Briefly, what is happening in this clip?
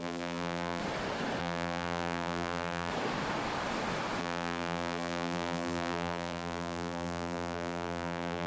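Ocean surf breaking on a beach: a continuous dense wash of waves with no clear gaps between breakers, swelling slightly in loudness now and then.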